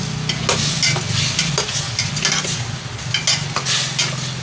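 Chicken sautéing with ginger, garlic, onion and chili in a pot, sizzling while a utensil stirs and scrapes against the pot in irregular strokes; a steady low hum runs underneath.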